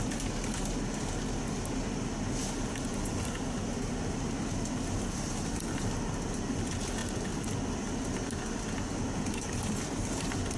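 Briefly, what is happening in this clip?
Mitsubishi Pajero Sport 2.5 four-cylinder turbodiesel running under way and its tyres rolling on packed snow, heard from inside the cabin.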